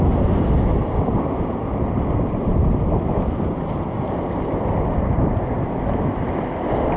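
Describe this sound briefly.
Whitewater rushing and splashing around a kayak running a creek rapid, steady and loud, with wind noise on the microphone.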